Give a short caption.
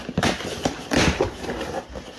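Scissors cutting the packing tape on a cardboard shipping box, with tape tearing, cardboard scraping and flaps being pulled open, in irregular scrapes, knocks and rustles.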